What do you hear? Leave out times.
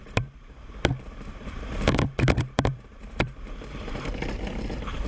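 DN iceboat running over lake ice: a steady low rumble and hiss from the steel runners sliding on the ice, broken by frequent sharp knocks and clatters.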